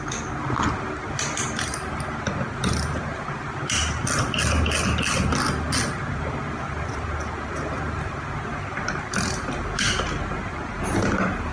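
Hand ratchet clicking in short runs, with scattered sharp metal clicks, as bolts are turned out of a Mercedes 722.6 transmission valve body. The densest run of clicking comes about three and a half to five and a half seconds in.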